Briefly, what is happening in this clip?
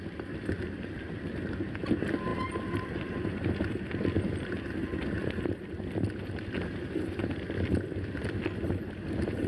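Mountain bike rolling along a dirt road: continuous tyre crunch on loose dirt and gravel, with steady rattling of the bike over the bumps.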